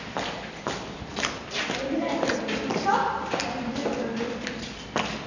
Olsztyn, Polska - Heels in the tunnel from distance